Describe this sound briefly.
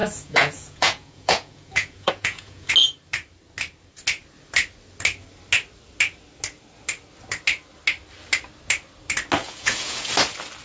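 Steady rhythmic knocking.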